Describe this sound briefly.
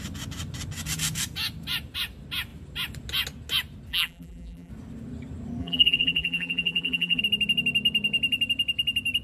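Ashy drongo singing: short falling whistles.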